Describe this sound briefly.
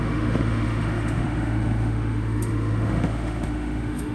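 Steady low hum in the room, with a few faint, sparse ticks as an aari hook needle is pushed through the cloth during embroidery.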